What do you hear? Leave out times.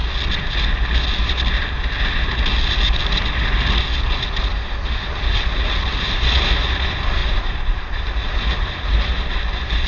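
Wind rushing over the microphone of a moving vehicle: a steady low rumble.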